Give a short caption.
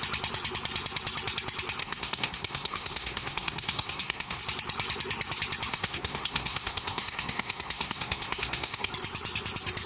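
Small red stationary engine running steadily with a rapid, even knocking beat as it drives the sawmill's long flat belt.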